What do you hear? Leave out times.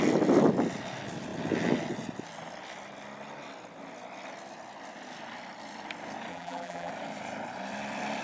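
Radio-controlled Yak 54 aerobatic model plane flying overhead, its propeller engine repeatedly rising and falling in pitch and loudness through its manoeuvres.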